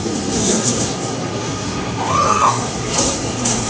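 Dry-erase marker writing on a whiteboard: faint scratchy strokes, with one short squeaky tone rising and falling about two and a half seconds in.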